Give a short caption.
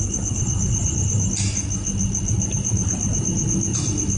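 Crickets chirring in a steady high trill, over a low background rumble, with scattered small clicks of stray cats chewing fish scraps.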